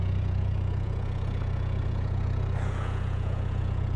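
Narrowboat's diesel engine running steadily at low revs, a low even hum.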